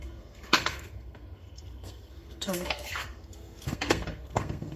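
Metal pots and utensils clinking and knocking as tea is poured out of the pan: a handful of sharp knocks, the loudest about a second in, over a low steady hum.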